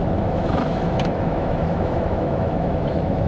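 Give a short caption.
Steady road noise inside the cab of a 2017 Honda Ridgeline driving at highway speed on a snow-covered road: a low, even rumble from the tyres on snow and the running drivetrain.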